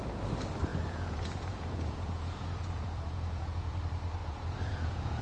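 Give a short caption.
Motorcycle engine running at low speed, heard from the bike itself.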